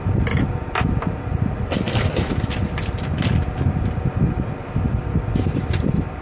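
Metal tongs and a lid clinking against a stainless-steel saucepan, with a dozen or so short sharp clicks scattered through, and a ramen packet crinkling in the hand, over a steady low hum.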